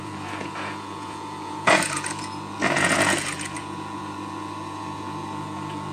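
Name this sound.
sewing machine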